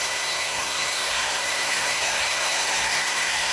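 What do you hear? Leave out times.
Handheld hair dryer blowing steadily, a rush of air with a thin steady whine, drying a wet watercolour wash on paper.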